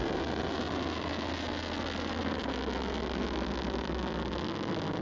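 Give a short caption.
LandSpace Zhuque-2 methane-fuelled rocket climbing after liftoff: the steady, dense rushing noise of its engine exhaust.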